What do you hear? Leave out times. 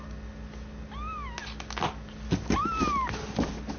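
Newborn kitten mewing: about four short, high cries.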